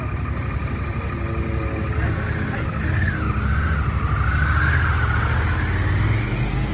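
Harley-Davidson Pan America's Revolution Max 1250 V-twin running, then revving up as the bike pulls away and accelerates past, its pitch rising and falling with the throttle. The engine grows louder from about two seconds in and eases off slightly near the end.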